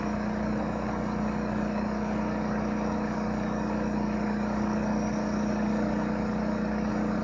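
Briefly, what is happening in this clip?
Hudson Little Oscar walk-behind band sawmill's small engine running steadily under load as the band blade is pushed through a red oak log, sawing off an inch-thick board.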